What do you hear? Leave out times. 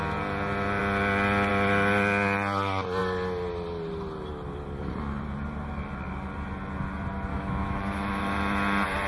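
Small two-stroke moped engines running, their pitch sliding down and up as the riders change speed.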